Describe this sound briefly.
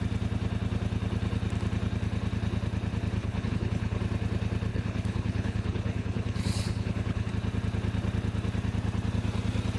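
Dirt bike engine running.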